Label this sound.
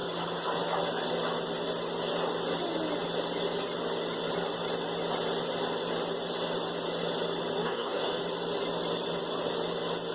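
running water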